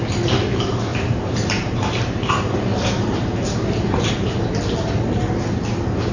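Wet eating sounds from hand-eaten curry and luchi: fingers squelching in egg curry and chicken feet curry, with chewing and lip-smacking, as many short, irregular wet clicks over a steady low hum.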